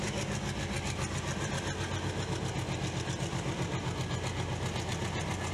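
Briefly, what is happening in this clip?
Comboios de Portugal diesel locomotive starting a heavy freight train of open wagons, its engine working hard with a fast steady throb. The engine grows gradually louder as the locomotive draws closer.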